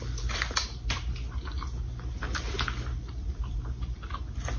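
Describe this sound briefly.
Close-up mouth sounds of someone biting and chewing a mouthful of chicken burrito.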